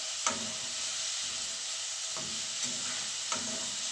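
Sliced onions and green peppers sizzling as they are stir-fried in an aluminium pan, with a steady hiss. A slotted spatula stirs them, knocking and scraping against the pan several times, sharpest about half a second in.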